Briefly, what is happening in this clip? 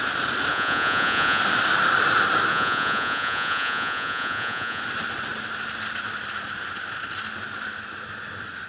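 Wind rushing over the microphone of a sportbike riding at highway speed, with the engine running underneath.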